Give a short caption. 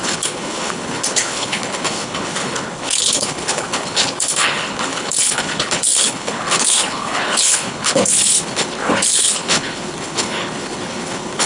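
A cloth rag rubbed in short scrubbing strokes over the bare cylinder block of a Koshin engine pump with its head removed.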